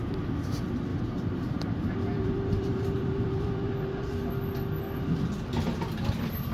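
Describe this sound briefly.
Inside a 1987 Valmet-Strömberg MLNRV2 thyristor-controlled articulated tram running on street track: a steady rumble of wheels and running gear.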